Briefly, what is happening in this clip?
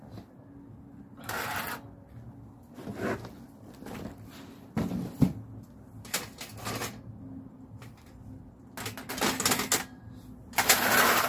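Stainless-steel panels and frame of a folding camping grill clinking and clicking as it is unfolded and fitted together, with a few longer scrapes of metal sliding along metal.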